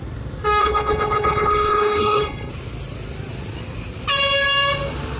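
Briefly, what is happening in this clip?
Two vehicle horn blasts over a constant street din.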